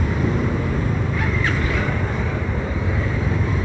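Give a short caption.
Steady low rumble of street traffic with wind buffeting the microphone.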